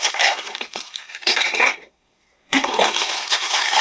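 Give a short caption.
Plastic wrapping on a Funko Soda collectible can crinkling and tearing in short scattered bursts with a few light clinks.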